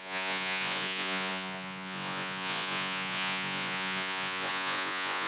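Wind blowing over the microphone, gusting a few times, with a steady low hum that dies away about three and a half seconds in.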